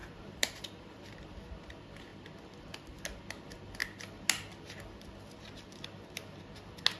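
Scattered light clicks and taps of small objects being handled, with three sharper clicks spread through it, over a faint steady hum.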